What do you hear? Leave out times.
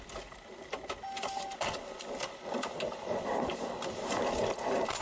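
Scattered clicks, knocks and rustling from an officer handling things inside a police cruiser, over the steady hum of the running car.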